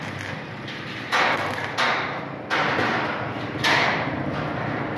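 Electric arc welding on a steel gate: the arc strikes four times in quick succession, each a sudden crackling burst that fades over about half a second, over the steady low hum of the welding machine.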